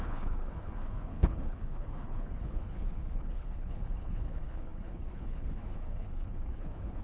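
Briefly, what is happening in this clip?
Steady low rumble of a car's tyres and engine at highway speed, heard from inside the car.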